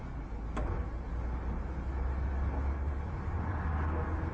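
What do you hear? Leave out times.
Steady outdoor background noise with a constant low rumble, like distant traffic, picked up by a courtyard camera's microphone.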